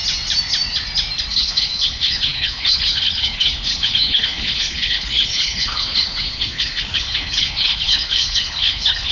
04:50 Berlin, Buch, Mittelbruch / Torfstich 1 - pond, wetland ambience
Deutschland, 16 May